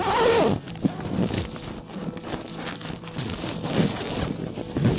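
Nylon bivvy bag and sleeping bag rustling and crinkling as a person moves inside it and works a hand out of the opening. It is loudest in the first second.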